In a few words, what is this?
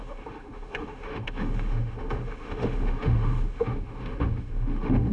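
sailboat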